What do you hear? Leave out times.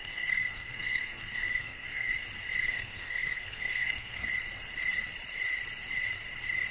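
Crickets chirping in a steady night chorus: two high tones pulsing rapidly and evenly without a break.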